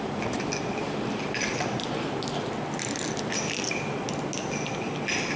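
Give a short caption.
Cloth rustling as pieces of fabric are shaken out, lifted and tied over the eyes, in short irregular spells of crinkly rustle with a few light clicks.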